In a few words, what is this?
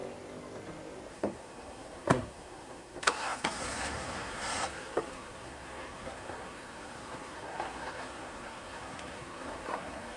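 car engine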